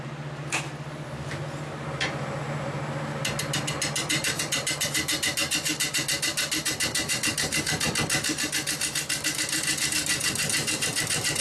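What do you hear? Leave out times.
Bowl gouge roughing down an out-of-round log blank spinning at about 420 RPM on a Reeves drive wood lathe: an interrupted cut that strikes the wood in a rapid, even rhythm over the steady hum of the lathe motor.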